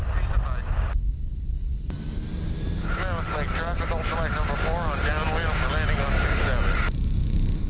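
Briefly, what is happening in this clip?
Ultralight trike in flight, heard from a wing-mounted camera: the engine drones under heavy wind rumble on the microphone.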